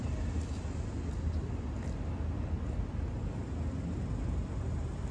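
Steady low rumble of outdoor city ambience, with a few faint light clicks over it.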